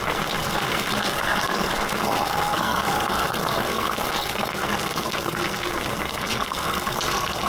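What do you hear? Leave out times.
Whole roast chicken jhol (curry broth) simmering in a pan: a steady bubbling with many small pops.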